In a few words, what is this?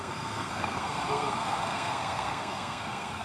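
ambient noise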